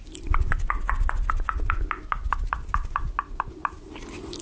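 A rapid, even run of clicks close to a microphone as an ASMR trigger, about six a second for some three and a half seconds, followed by one louder click near the end.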